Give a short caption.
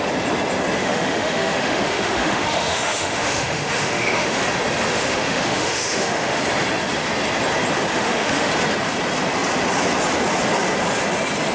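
Freight train cars rolling steadily past, with the continuous noise of steel wheels running on the rails.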